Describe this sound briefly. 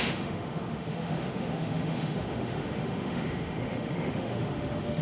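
Steady supermarket background noise.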